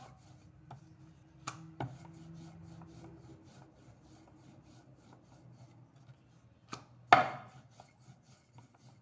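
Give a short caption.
Rolling pin rolling wheat dough dusted with flour out on a round wooden board: soft rubbing and scraping, broken by a few sharp knocks.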